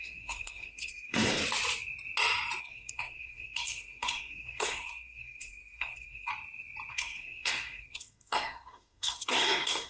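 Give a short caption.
Scattered light clicks and small snaps of hand pliers working at the wiring and plastic cable ties on a carbon-fibre drone arm joint. A few clicks are louder than the rest.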